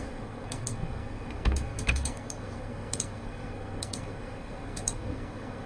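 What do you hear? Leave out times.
Computer mouse and keyboard clicks, scattered and many in quick pairs.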